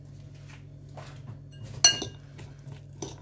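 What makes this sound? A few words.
fork and bowl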